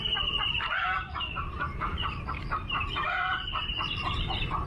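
Chickens clucking and calling with many short pitched calls and a couple of longer, wavering high notes, over the low scraping of a small hand hoe working soil between spring onions.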